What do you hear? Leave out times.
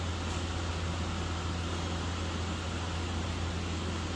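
Steady low machine hum over an even hiss, unchanging throughout.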